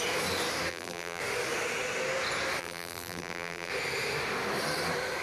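Electric go-kart running on an indoor track: a steady motor whine that drifts up and down in pitch with speed, over rolling tyre noise.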